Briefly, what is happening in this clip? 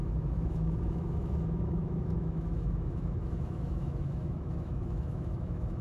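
Steady low rumble of a car's tyres and engine at cruising speed, heard from inside the cabin.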